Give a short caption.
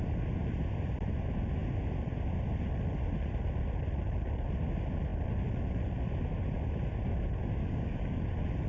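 Steady rumble of a car driving along a road: tyre, engine and wind noise, even throughout with no changes.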